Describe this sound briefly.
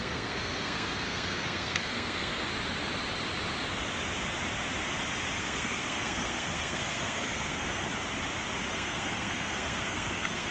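Waterfall.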